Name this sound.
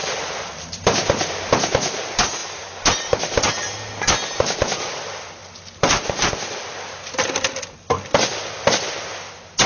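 pistol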